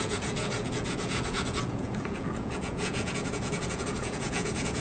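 Colored pencil scratching back and forth across black drawing paper in quick hatching strokes, shading in a flat area. The strokes stop for about a second partway through, then resume.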